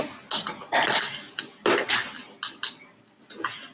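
Sticky vinyl transfer paper being worked off a decal on a clear plastic box: a run of irregular sharp crackles and clicks with short gaps between them.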